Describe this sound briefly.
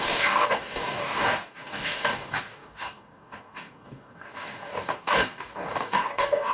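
Cardboard mailer being opened by hand and with a kitchen knife: tape peeled and slit, card flaps scraping and rustling, with a few sharp, louder rips and knocks.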